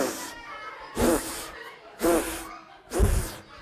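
A man's voice making four short, breathy, wordless sounds about a second apart, each rising and falling in pitch: a ventriloquist voicing his limp puppet as it groans and sighs after a pretend injury.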